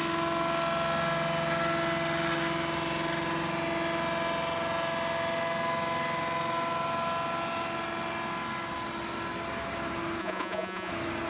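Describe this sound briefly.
Wood crusher (sawdust machine) running as it grinds wood into sawdust.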